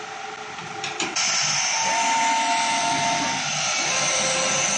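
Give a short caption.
CNC carpet cutting machine running: a steady whir with thin motor whines that step up and down in pitch as the cutting head travels.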